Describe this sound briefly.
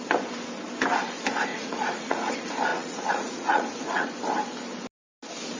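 Spatula stirring thick semolina upma in a nonstick pan on the stove.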